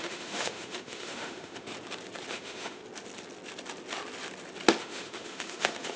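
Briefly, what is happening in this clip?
Vanguard trading cards being handled and sorted by hand.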